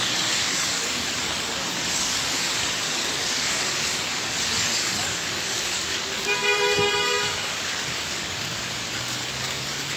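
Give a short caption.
Steady rain falling on a wet street, with the low hum of passing cars coming and going.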